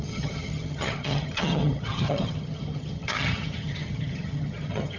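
A door opening, then a handful of separate knocks and thumps, the loudest a little under one and a half seconds in, with a short scraping rustle about three seconds in, as a person handles clothes in a front-loading laundry machine.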